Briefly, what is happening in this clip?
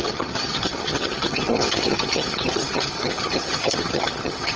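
Typing on a computer keyboard: a string of irregular, quick key clicks.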